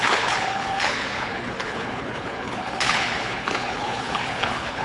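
Ice hockey play: a few sharp knocks and clacks of sticks and puck, the loudest just after the start and about three seconds in, over the steady background of the rink.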